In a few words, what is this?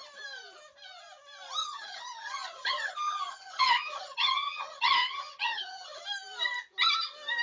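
puppies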